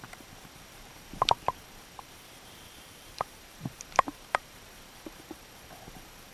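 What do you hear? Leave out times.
Muffled underwater sound.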